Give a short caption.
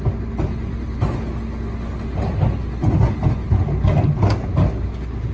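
A Garwood rear-loader garbage truck's diesel engine pulls up under load.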